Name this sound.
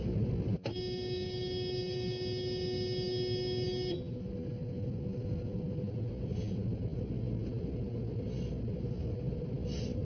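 car horn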